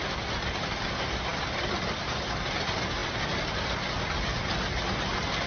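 Steady low background hum and hiss with no distinct events.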